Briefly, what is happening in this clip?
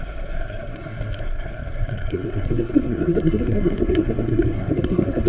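Muffled underwater rumble heard through a GoPro's waterproof housing.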